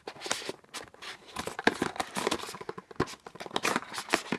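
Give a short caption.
A small printed cardboard box being opened and handled: a dense, irregular run of tearing, scraping and clicking of card.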